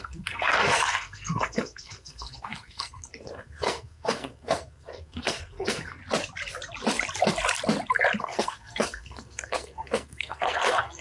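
Water splashing and sloshing as a man wades waist-deep and gathers a cast net under the water, in short irregular splashes. A longer, broader splash about half a second in, as the thrown net hits the water.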